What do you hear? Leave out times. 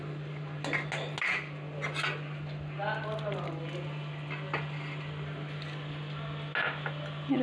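A spoon and bowl clinking and scraping against a stainless steel plate.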